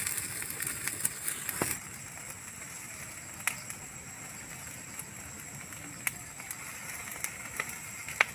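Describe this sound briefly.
Open wood fire burning under a spit-roasting chicken, with scattered sharp crackles and pops.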